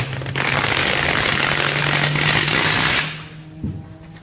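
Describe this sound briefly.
Clear plastic forming sheet crinkling and crackling as it is peeled off a freshly set fiberglass-and-resin repair on a boat hull.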